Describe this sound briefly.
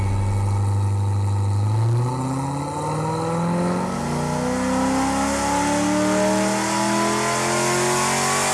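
Corvette C6 Grand Sport's 6.2-litre V8, breathing through long-tube Kooks headers, an X-pipe and a B&B exhaust, pulling under load on a hub dyno.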